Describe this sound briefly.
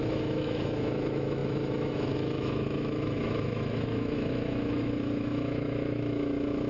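ATV (quad) engine running steadily, heard close up from the machine itself.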